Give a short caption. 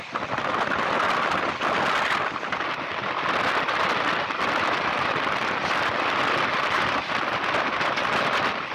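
Freight train wagons rolling past close by: a loud, steady clatter and rumble of steel wheels on the rails, with frequent short clanks.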